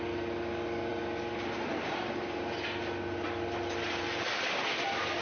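YD1600A hydraulic scrap metal baler running with a steady mechanical hum from its hydraulic power unit. A loud rushing noise, about a second long, rises over it near the end.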